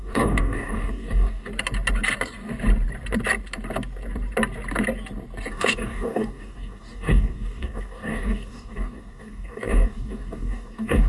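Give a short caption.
Small motorboat's hull knocked and slapped by choppy waves.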